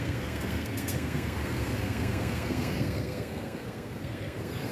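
Large pedestal fan blowing across a charcoal kabab grill: a steady low rumble of rushing air, with a few light metal clinks about a second in as the skewers are turned.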